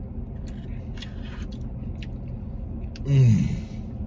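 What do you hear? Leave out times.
A man eating a spoonful of Blizzard ice cream in a car.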